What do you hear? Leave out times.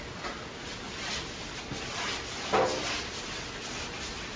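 A brush being worked along rough pallet-wood boards to lay on a clear coat: soft, repeated rubbing strokes, with a few sharper knocks now and then.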